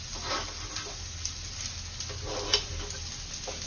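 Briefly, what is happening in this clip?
Sweet appam batter frying in ghee in a non-stick appe (paddu) pan: a steady sizzle with fine crackling. A steel spoon scrapes in the cups now and then as the appams are turned over.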